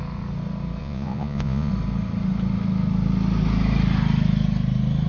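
Motorcycle engine running as it approaches, growing steadily louder and loudest about four seconds in.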